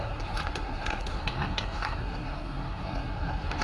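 Light clicks and taps of a plastic coil-on-plug ignition coil being handled and fitted against a Subaru engine part. Under them runs the steady low pulse of a running Subaru boxer engine at idle.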